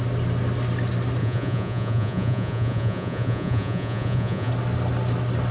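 Jerusalem artichoke pieces deep-frying in oil at about 180 °C: the oil bubbles and sizzles steadily with light crackles as more pieces are dropped in, the rising bubbles a sign the pieces are cooking well. A steady low hum runs underneath.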